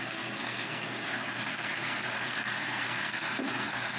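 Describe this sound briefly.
Red sauce and garlic sizzling in oil in a nonstick frying pan, stirred with a spoon that scrapes the pan.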